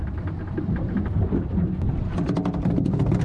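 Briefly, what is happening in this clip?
Boat underway at sea, with water and wind on the microphone over a low steady rumble.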